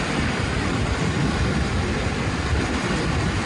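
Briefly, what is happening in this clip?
Small waves washing onto a sandy beach as a steady hiss.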